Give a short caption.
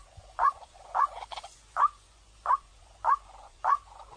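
White-breasted waterhen calling.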